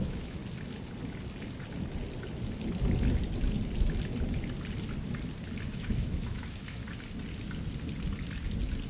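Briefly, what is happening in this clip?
Thunderstorm: steady rain with low rumbles of thunder throughout.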